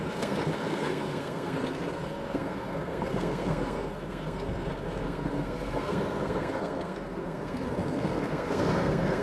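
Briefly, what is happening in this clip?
Small sea waves washing over a rocky shore.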